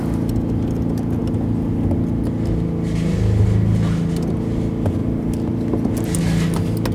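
An engine running steadily, an even drone, with light clicks and rustles from a rubber pond liner being lifted and cut with a razor blade.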